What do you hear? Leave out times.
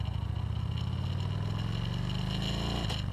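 Touring motorcycle engine accelerating through the gears.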